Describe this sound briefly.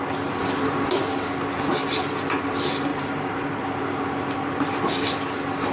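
Metal spoon scraping and clinking against a stainless steel pot while stirring thick rice kheer from the bottom, a few sharp clinks scattered through.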